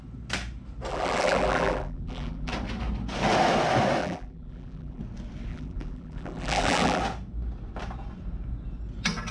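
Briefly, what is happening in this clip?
Hand tools working on a truck's exhaust hardware: scattered metal clicks and knocks.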